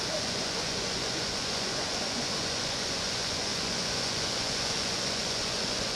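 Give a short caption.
Haew Narok waterfall pouring down a rock face: a steady, unbroken rushing of falling water.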